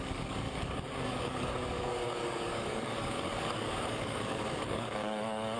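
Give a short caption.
Racing kart's engine heard on board at full race pace. It revs up hard out of corners.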